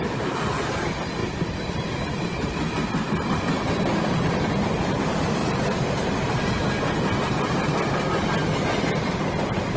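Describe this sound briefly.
Freight train cars rolling past: a steady rumble and clatter of steel wheels on the rails.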